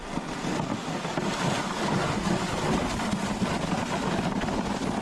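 A sled sliding downhill over snow, its runners giving a steady, rough scraping rumble mixed with wind on the microphone.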